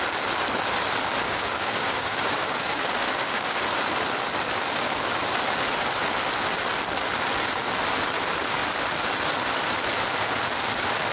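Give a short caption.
Steady rain falling, an even hiss of many drops.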